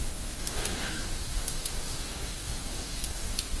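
Several faint, sharp computer mouse clicks, spaced irregularly, over a quiet room background.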